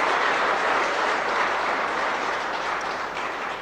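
Audience applauding, faint and distant, slowly dying away toward the end.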